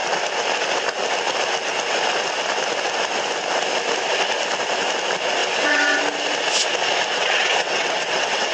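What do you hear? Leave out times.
DA-class diesel locomotive running along the line, a steady noise of engine, wheels and wind.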